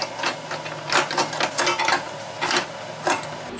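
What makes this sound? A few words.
hand tools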